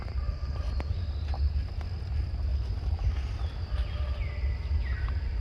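Forest ambience: a steady high insect drone over a low rumble, with a few short falling chirps about two-thirds of the way through.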